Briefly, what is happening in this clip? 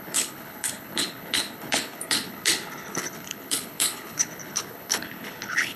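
Light, sharp stone-on-stone taps as the edge of a stone flake is worked against an anvil stone to refine it into a burin blank.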